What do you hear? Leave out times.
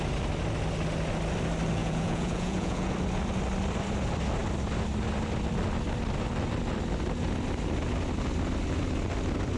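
Go-kart engine running at racing speed, heard onboard.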